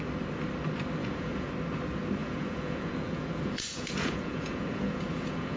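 Spring-loaded solder sucker (desoldering pump) firing to pull molten solder out of an RCA connector's solder cup: one sharp snap about three and a half seconds in, then a softer second click just after.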